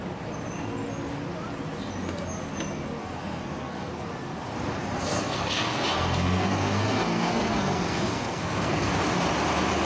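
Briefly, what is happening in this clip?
A motor vehicle passing on the street.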